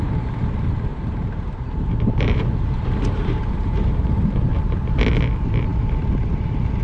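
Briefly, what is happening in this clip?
Wind rumbling on the microphone of a Specialized Roubaix SL2 road bike riding along a concrete path.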